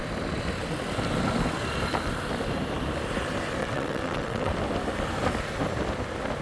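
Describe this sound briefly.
Steady street traffic noise with motor vehicles passing, mixed with wind buffeting the microphone.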